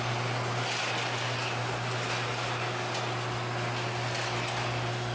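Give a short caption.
Electric garage door opener running as a sectional metal garage door comes down along its tracks: a steady motor hum with an irregular rattle from the door.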